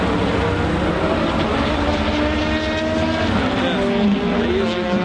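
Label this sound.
race car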